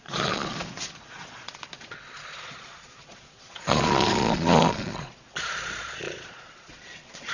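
A woman snoring loudly in her sleep. The loudest snore, a long low rasp lasting over a second, comes about three and a half seconds in, with weaker breaths before and after it.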